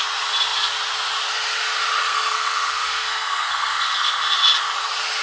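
Small electric rotary tool running at a steady speed, its bit scraping and grinding the wood of an orange-tree bonsai, with a few scratchy spells near the start and about four and a half seconds in.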